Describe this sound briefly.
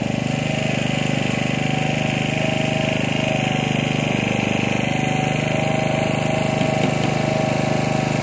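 A steady engine-like hum that runs without change: a low drone with a constant higher tone over it and a faint hiss.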